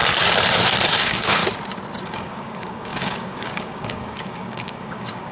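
Clear plastic bag crinkling as the corn squishy inside it is handled, in a few loud rustles over the first two seconds. After that only faint handling clicks remain.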